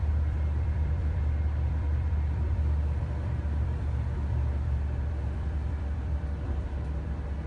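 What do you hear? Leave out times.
Mercedes-Benz M 447 hG CNG engine of a Mercedes-Benz O 405 NH city bus, running under way and heard from inside the passenger cabin.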